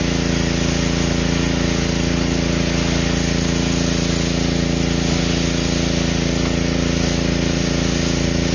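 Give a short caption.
Pressure washer running steadily with a constant motor hum, its water jet hissing as it sprays over the car's windshield and hood.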